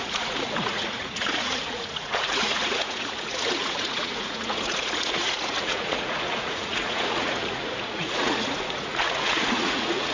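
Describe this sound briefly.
A swimmer's arm strokes and kicks splashing through pool water in a steady wash.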